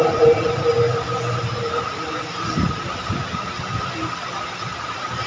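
A pause in a Quran recitation heard over a loudspeaker system: the reciter's last held note fades away as an echo over about two seconds. After it comes a steady low hum and rumble from the amplified room, with a few faint knocks.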